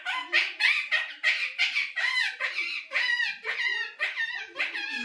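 A man imitating a puppy's yelps, his hand cupped over his mouth: a rapid, unbroken run of short high yelps, each falling in pitch, about three a second.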